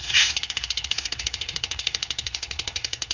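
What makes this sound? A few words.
bicycle freehub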